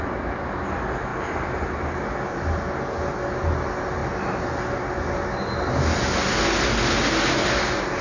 Soundscapes > Indoors
Sound of the lift doors opening. Recorded with the mobile phone.
door, opening